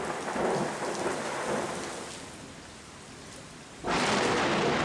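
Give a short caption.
Thunderstorm with heavy rain and rolling thunder.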